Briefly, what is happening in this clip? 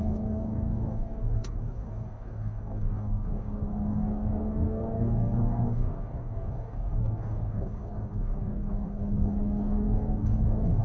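A 2017 Volkswagen GTI's 2.0-litre turbocharged four-cylinder engine pulls up a winding road, heard from inside the cabin over steady road and tyre rumble.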